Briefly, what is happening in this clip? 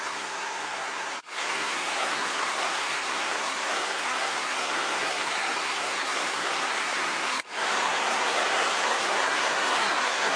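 Mountain stream rushing over rocks, a steady roar of water.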